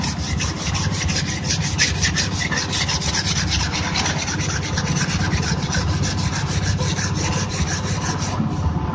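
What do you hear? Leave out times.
Hand-held sandpaper rubbed back and forth along a split bamboo slat in quick, even strokes, smoothing its sharp edges before painting.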